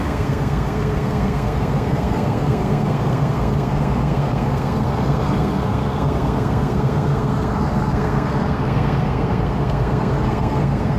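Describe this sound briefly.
Steady road and engine noise inside the cabin of a car moving at highway speed, with a constant low hum.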